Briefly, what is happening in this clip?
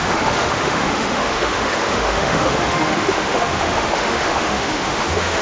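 Stream of water running steadily over rocks.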